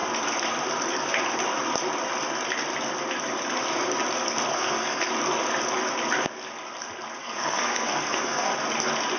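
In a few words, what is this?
running water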